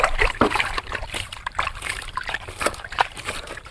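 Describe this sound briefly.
Water sloshing and trickling as a toy sand dump truck is washed by hand, with sharp knocks of the toy now and then.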